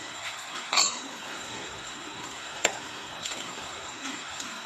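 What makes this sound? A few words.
rain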